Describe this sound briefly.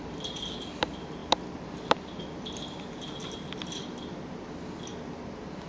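A cat batting at a string toy: light jingling rattles with scattered sharp clicks, a few at a time.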